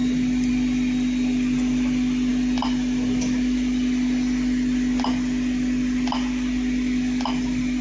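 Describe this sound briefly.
Geiger-counter dosimeter registering counts: about eleven short, sharp click-beeps at random, uneven intervals, a sparse count rate.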